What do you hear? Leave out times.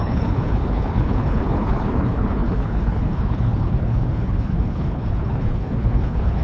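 Steady city street ambience: road traffic running along the street, heavy in the low end.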